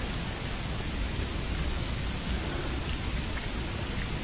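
Insect trilling steadily at a high pitch, with two short breaks, over a faint low rumble.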